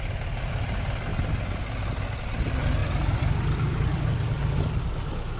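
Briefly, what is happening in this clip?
John Deere tractors' diesel engines running steadily at low revs while pulling trailers loaded with soil.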